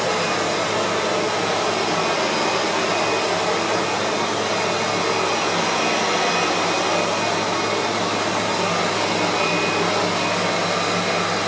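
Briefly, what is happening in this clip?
Kirby G3 upright vacuum running with its floor-buffing head on a waxed laminate floor: a steady, loud motor drone with a hiss.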